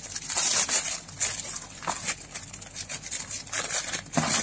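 Clear plastic zip-lock bag crinkling and rustling as hands handle it, with many small crackles.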